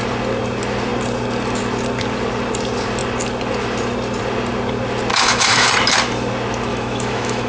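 Lock picks and a brass padlock clinking together: scattered faint ticks of metal on metal, then about a second of loud metallic clinking and rattling a little past halfway, as the tension wrench and pick are set into the keyway.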